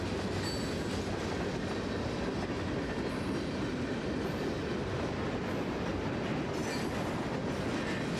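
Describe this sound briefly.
Pan Am Railways freight train rolling past at close range: a loud, steady rumble of freight cars with the clickety-clack of wheels over the rails.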